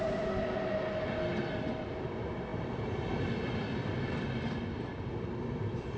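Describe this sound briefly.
Electric locomotive and a long rake of double-deck passenger coaches running past.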